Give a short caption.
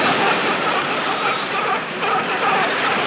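Surf washing steadily over a Cape fur seal rookery, swelling and easing.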